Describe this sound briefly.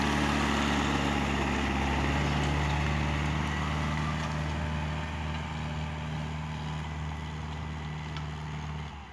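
Farm tractor's diesel engine working under load while pulling a disc harrow through tilled soil.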